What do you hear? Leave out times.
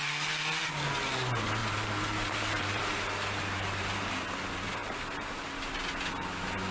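Car engine heard from inside the cabin. It idles steadily.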